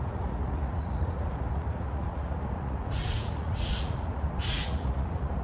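Steady rainfall, with three short hissing splashes about two-thirds of a second apart a little past the middle.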